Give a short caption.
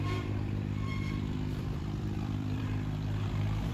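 A boat's engine running nearby with a steady low drone.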